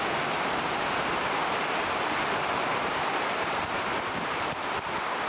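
Lower Yosemite Falls: a steady, loud rush of falling water.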